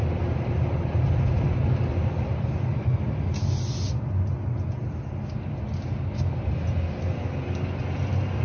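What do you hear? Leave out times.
2024 Kia Sportage Hybrid's 1.6-litre turbo four-cylinder engine under load while accelerating uphill, heard from inside the cabin as a steady drone with faint steady tones above it. The owner calls this weird engine noise terrible and horrible, and says it is nice and loud here.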